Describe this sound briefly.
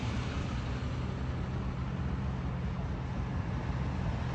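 Heavy tow trucks' diesel engines running in a line, a steady low engine hum over road and wind noise.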